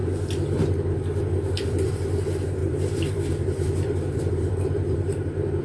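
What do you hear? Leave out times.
A steady low hum of background room noise, with scattered short clicks and smacks from eating mango slices and picking them out of a bowl by hand.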